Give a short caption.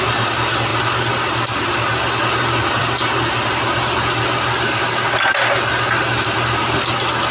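Home cooking at the stove.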